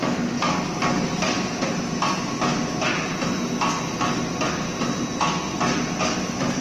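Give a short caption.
Wavy chip pellet production line machinery running.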